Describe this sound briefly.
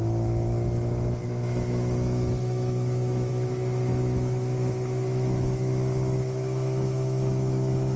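Yamaha 20 hp outboard motor running at speed, pushing the boat along with a steady drone.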